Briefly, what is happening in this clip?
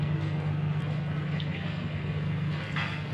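Hot oil sizzling as pakoras deep-fry in a steel kadai, with scattered short pops and light metal clinks from a spider strainer in the wok. A steady low machine hum runs underneath.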